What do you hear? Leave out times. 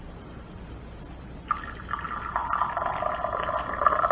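Water pouring from a stainless steel thermal coffee carafe into a ceramic mug.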